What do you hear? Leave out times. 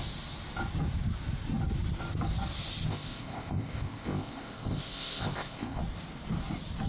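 1916 Hudswell Clarke saddle tank steam locomotive pulling away from a stand: about six slow exhaust chuffs that come closer together as it gathers speed, over a steady hiss of steam and the clank and rumble of the motion and wheels.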